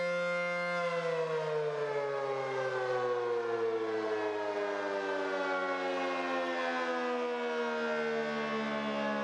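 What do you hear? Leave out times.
ACA P-10 dual-tone civil defense siren sounding its steady alert tone.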